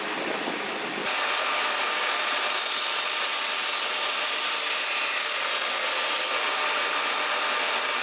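Cordless reciprocating saw cutting a small bracket clamped in a bench vise, a steady buzzing cut with a high whine that starts about one and a half seconds in and stops abruptly about six seconds in.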